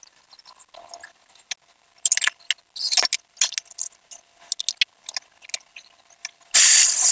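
Small clicks and scrapes of steel utensils and bowls, then near the end a sudden loud sizzle as wet diced potatoes are tipped into hot oil in a pan, hissing on steadily.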